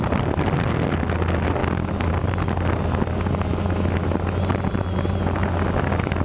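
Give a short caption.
Multirotor drone's electric motors and propellers running steadily, heard from the camera mounted on the drone: a constant low hum under a dense rushing noise, with a thin high whine above it.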